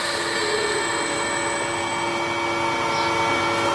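Electric fan motor running fast on a variable frequency drive set to 74 Hz: a steady rush of air with a motor whine of several steady tones.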